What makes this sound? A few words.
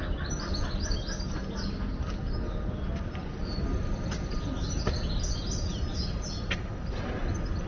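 bird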